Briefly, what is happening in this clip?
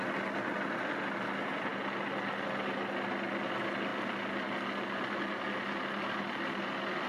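Electric countertop blender running at full speed, chopping chopped carrots in water down to a pulp. The motor starts abruptly and runs on steadily with a loud hum.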